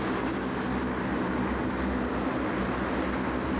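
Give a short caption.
Lockheed C-130H Hercules taxiing, its four Allison T56 turboprop engines running at low taxi power: a steady, loud drone with a hum of several low, even propeller tones.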